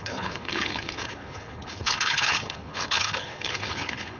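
Dry kibble rattling as it is poured from a plastic jar into a food bowl, in several bursts of many small clicks, the loudest about two seconds in.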